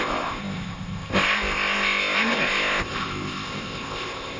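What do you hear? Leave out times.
Yamaha YZ250F four-stroke single-cylinder motocross engine, heard from a helmet camera, revving up and dropping off again and again as the rider shifts and throttles through the track.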